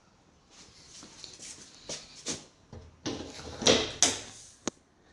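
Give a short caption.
A metal-framed frosted-glass door being handled and opened: a run of clicks and rattling scrapes.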